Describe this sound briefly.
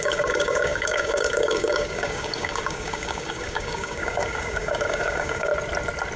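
Running water trickling steadily, with many small irregular drips and splashes.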